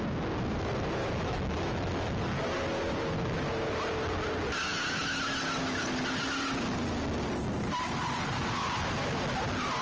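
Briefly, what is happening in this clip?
Drag cars launching and accelerating hard down the strip, engine pitch rising and falling, with tire squeal.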